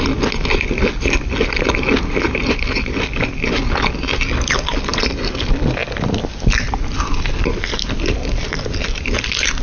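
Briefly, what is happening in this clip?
Close-miked chewing and crunching of a fast-food burger and french fries, with bites and wet mouth sounds throughout.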